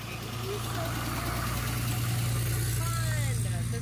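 A motor vehicle's engine rumbling as it moves past close by, swelling to its loudest about two and a half seconds in and then easing off.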